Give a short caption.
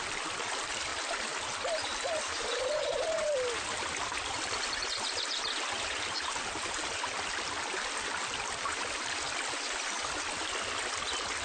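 Steady rushing and trickling of a flowing stream, with birds calling over it.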